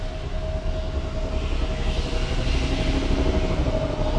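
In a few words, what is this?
rumble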